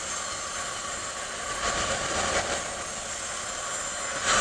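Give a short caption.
Band sawmill running while its blade cuts lengthwise through a rubberwood log.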